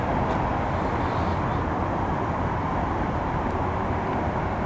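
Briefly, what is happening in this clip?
Two-car Kinki Sharyo light rail train pulling away from the station.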